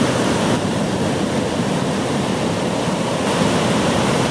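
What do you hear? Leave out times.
Ocean surf breaking and washing.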